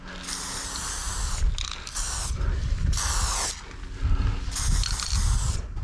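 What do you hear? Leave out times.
Aerosol spray paint can hissing in many short bursts with brief gaps between strokes as a silver chrome fill is sprayed, over a steady low rumble.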